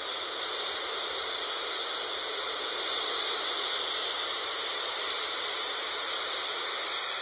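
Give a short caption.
Steady hiss of static from a hand-held scanner's speaker tuned to 29.800 MHz FM on the VHF low band.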